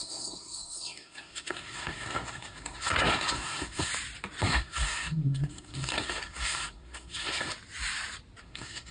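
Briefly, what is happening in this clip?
Paper pages of a freshly hand-stitched small notebook being turned one after another: faint, irregular rustles and swishes of paper.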